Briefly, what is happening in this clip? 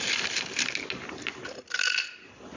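Dry herbs, flowers and rosehips rustling as pinches are dropped into a glass teapot, with light clinks.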